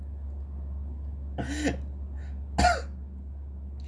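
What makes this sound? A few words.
cough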